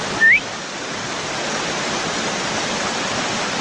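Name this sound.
river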